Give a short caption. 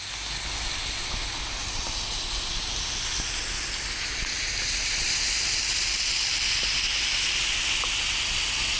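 Steady rushing of a small waterfall pouring down a rock face, over a low wind rumble on the microphone.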